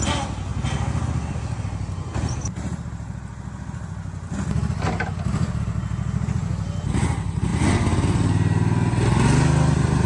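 Small engine of a remote-controlled rover built from an old lawn mower, running steadily as it drives, with a few knocks. It grows louder about seven and a half seconds in.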